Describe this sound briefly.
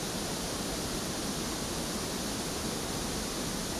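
Steady pink noise test signal, the hiss used to measure a microphone's frequency response on a real-time analyzer.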